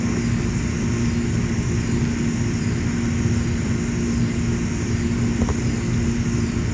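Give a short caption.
Steady low mechanical hum and rumble, with a constant droning tone that holds one pitch.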